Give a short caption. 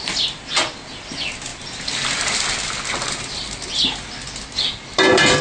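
Hot liquid poured from a metal pot into a paella pan of simmering seafood, with a steady hissing pour.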